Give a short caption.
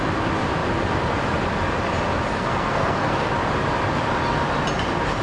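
Steady, loud background noise with a faint constant hum, like ventilation or traffic.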